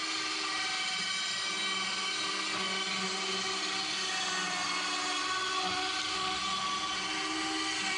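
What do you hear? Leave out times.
Makita cordless circular saw running with a steady whine as it crosscuts across the wooden toboggan slats, its pitch sagging a little under load now and then.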